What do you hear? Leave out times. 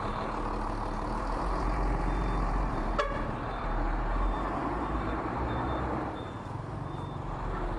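Road traffic heard from a moving motorbike: engines running over a steady low rumble.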